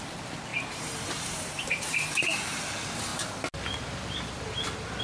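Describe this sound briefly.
Small birds chirping faintly in the background.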